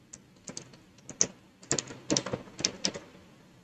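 Computer keyboard being typed on: faint, scattered key clicks that come in a few short runs, mostly in the second half.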